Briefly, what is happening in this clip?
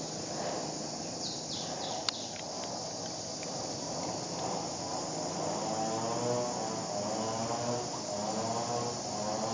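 Steady high-pitched drone of insects.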